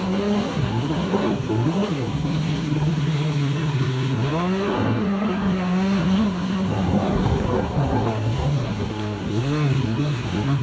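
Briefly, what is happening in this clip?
Jet ski engine running at changing revs, its pitch rising and falling over and over as the craft slows from cruising speed to a crawl, over a hiss of wind and water.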